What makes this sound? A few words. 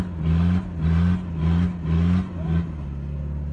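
SUV engine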